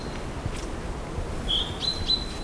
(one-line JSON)
{"title": "Lago di poschiavo, Natur", "date": "2011-07-19 16:30:00", "description": "Vogel am Lago di Poschiavo", "latitude": "46.28", "longitude": "10.10", "altitude": "1000", "timezone": "Europe/Zurich"}